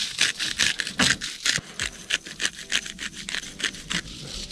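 Rapid, irregular scraping or rubbing strokes, several a second, which stop about four seconds in.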